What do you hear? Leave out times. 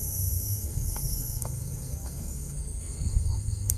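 Steady high-pitched insect chorus in the background. Over it come a few small clicks.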